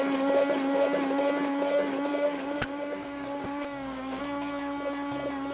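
Hand blender motor running steadily with a humming whine, its blade head submerged in a thin chocolate sauce in a glass bowl. A single sharp click comes about two and a half seconds in, and the pitch wavers slightly toward the end as the load shifts.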